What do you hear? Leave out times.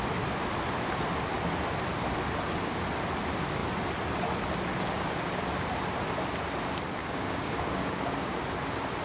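Steady rain falling.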